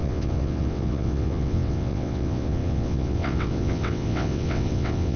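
Diced vegetables sizzling in a steel frying pan over a gas burner, with a steady low hum underneath. From a little past halfway, a spatula stirring the mix and knocking and scraping against the pan in a run of short clicks.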